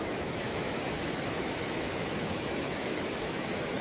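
Floodwater rushing down a street in heavy rain, a steady, unbroken rush of water noise.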